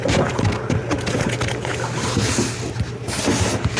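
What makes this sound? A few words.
rustling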